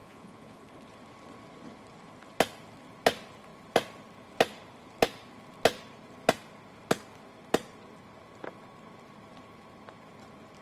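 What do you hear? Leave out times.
Blacksmith's hammer striking red-hot wrench steel, forging it into a knife blank.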